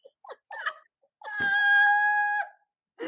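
Women laughing in short bursts, then one long, steady, high-pitched squeal of laughter lasting about a second, followed by more laughter near the end.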